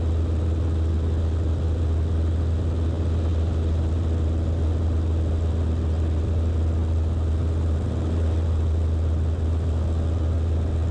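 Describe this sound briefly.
Cessna 140A's air-cooled flat-four piston engine and propeller running steadily at a constant setting, a loud even drone with no change in pitch.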